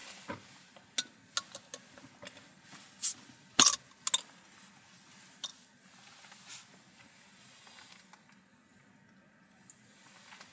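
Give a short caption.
Close handling of a glass beer bottle on a wooden table.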